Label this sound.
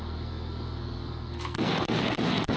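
armored vehicle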